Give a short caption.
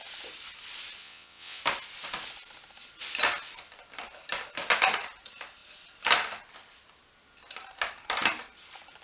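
A plastic carrier bag rustling as bottles are taken out of it.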